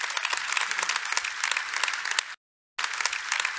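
Audience applauding: a dense, steady patter of clapping, cut by a short gap of silence about two seconds in.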